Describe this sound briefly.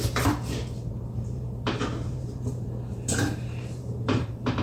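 A kitchen knife slicing potatoes on a plastic cutting board: irregular taps and knocks of the blade on the board.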